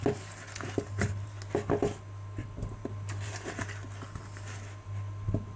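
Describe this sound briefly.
Raw potato being cut into chunks by hand straight over a pot of simmering broth: a string of sharp, irregular snaps as the knife breaks through and small plops as the pieces drop into the liquid. A steady low hum runs underneath.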